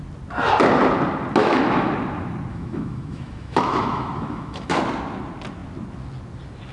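Tennis balls being hit, four sharp strikes of racket and ball over a few seconds, each ringing out with a long echo in a large indoor tennis hall.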